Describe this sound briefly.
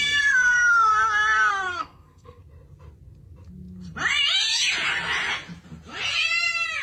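Cat meme sound clips of cats vocalising.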